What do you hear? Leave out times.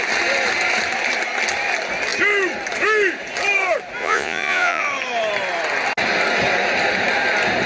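Stadium crowd at a college football game: a steady din of many voices talking and shouting.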